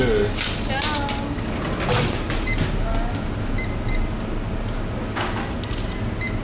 cologne, south, chlodwigplatz, sb bäckerei
soundmap: cologne/ nrw
sb bäckerei am chlodwigplatz, nachmittags
project: social ambiences/ listen to the people - in & outdoor nearfield recordings